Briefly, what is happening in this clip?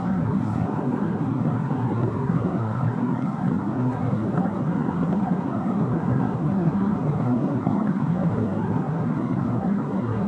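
Steady in-flight cabin noise of a Boeing 777-300ER: the even rush of airflow and the GE90 engines heard from inside the passenger cabin, with no change in pitch or level.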